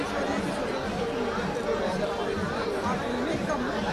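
Background chatter of several people talking at once, steady and at a moderate level, with no single clear voice.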